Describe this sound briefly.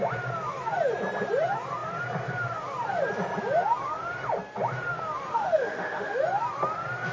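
Xylotex stepper motors of a home-built aluminium CNC router driving NSK ball screws through a test G-code program of circles, with no spindle fitted. Their whine rises and falls in pitch over and over in overlapping arches, with a low rumble beneath.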